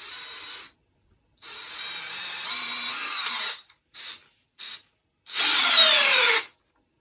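DeWalt DCD778 18V brushless hammer drill in second gear driving a long screw into a block of wood, run in short squeezes: a one-second run, a longer two-second run, two quick blips, then the loudest run, its pitch falling as the screw goes in deep. A single click near the end.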